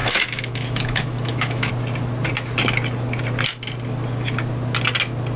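Small hard plastic toy pieces clicking and tapping against each other as they are handled, a run of short, irregular light clicks, the sharpest about three and a half seconds in.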